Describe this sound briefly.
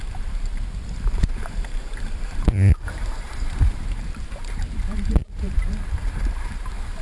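Water noise picked up by a camera held underwater.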